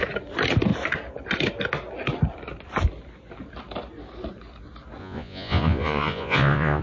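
Plastic playset pieces and packaging being handled, clicking and knocking. A quick run of clicks lasts about three seconds, then a lull, then more clatter with rustling near the end.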